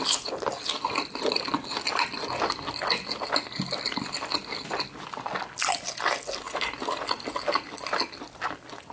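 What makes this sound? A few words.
chewing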